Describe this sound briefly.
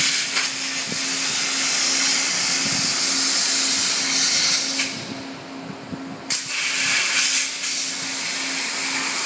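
A 5-axis abrasive waterjet's high-pressure jet hissing loudly as it cuts an aircraft door frame, over a steady low hum.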